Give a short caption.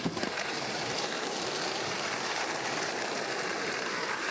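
Skateboard wheels rolling on asphalt, a steady rumble.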